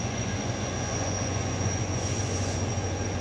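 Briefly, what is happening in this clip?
Pakistan Railways diesel-electric locomotive hauling a passenger train slowly past at close range: a steady low engine drone over rolling noise, with a thin high whine.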